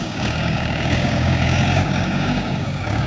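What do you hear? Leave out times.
Diesel farm tractor's engine running under load as it pulls a trailer loaded with soil, its low drone rising and falling slightly as it passes close by.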